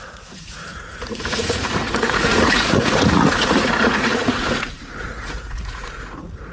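Water sloshing and splashing in a muddy trail puddle. It builds over a couple of seconds, with a few sharp knocks around the middle, then eases off.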